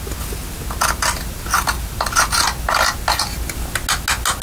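Thin metal tool scratching and crumbling a pressed eyeshadow in its plastic compact, in quiet irregular strokes. Near the end come about six quick, sharp taps as the compact is knocked to shake the loosened powder out into a glass dish.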